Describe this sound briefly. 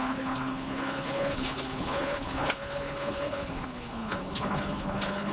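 Honda Civic rally car's engine heard from inside the cabin at hard throttle on a stage, its pitch climbing through the revs and dropping sharply at gear changes and lifts for corners.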